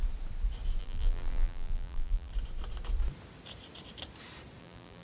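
Pencil marking short lines onto a turned mahogany blank along the edge of a cardboard pattern: about five brief scratchy strokes, spaced a second or so apart. A low rumble sits under the first half and stops about three seconds in.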